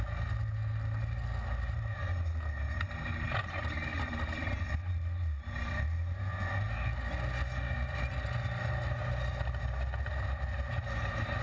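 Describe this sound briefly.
Side-by-side off-road vehicle's engine running as it drives, heard from inside the cab: a loud low drone that swells and eases with the throttle, over steady rattle and wind noise.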